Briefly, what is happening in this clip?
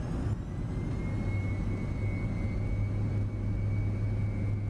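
Jet airliner engines heard from inside the cabin, running steadily at low power.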